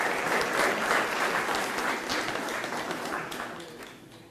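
Audience applauding, fading away over the last second or so.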